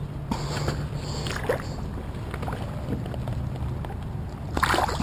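Water splashing and weeds rustling as a hooked bass caught in the bank vegetation is reached for and pulled from the shallows by hand, with a brief splash about half a second in and a louder splash about four and a half seconds in.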